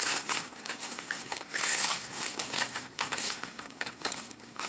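Packing material from a plant-mail box crinkling and rustling as it is handled, in short irregular crackles that die down near the end.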